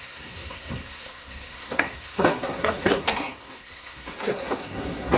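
Steak sizzling in a very hot oiled frying pan, a steady hiss throughout. From about one and a half seconds in, a few sharp knocks and clatters sound over it.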